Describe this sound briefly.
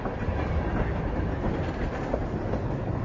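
A train rolling past: a steady low rumble of steel wheels on rail, with scattered faint clicks and brief light squeals.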